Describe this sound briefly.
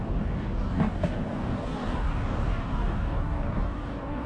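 Steady low rumble of wind and road noise from riding a bicycle along a city street with car traffic.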